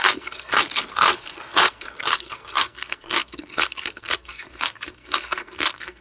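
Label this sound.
chewing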